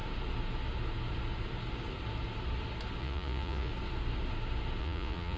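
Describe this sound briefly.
Ferry's engines heard from on board: a steady, unchanging low rumble with a faint even hum above it.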